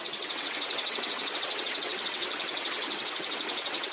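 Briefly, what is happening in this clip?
Walang kecek katydid (bush cricket) calling: a steady, fast, rasping chirr that runs on without a break.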